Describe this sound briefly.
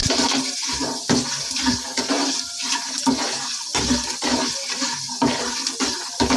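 Wooden spatula stirring and scraping peanuts, split chana and urad dal and dried red chillies around a nonstick pan as they dry-roast in a little oil, the grains rattling against the pan with a light sizzle underneath.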